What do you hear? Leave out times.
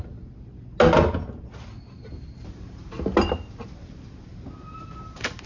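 Clear plastic refrigerator door bins and storage containers being handled, lifted out and set back in place: scattered knocks, clicks and clunks of hard plastic.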